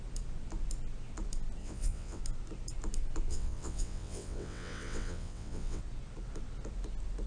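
A stylus tip tapping against a tablet's glass screen: light, irregular clicks, a few a second, as short shading marks are dabbed on.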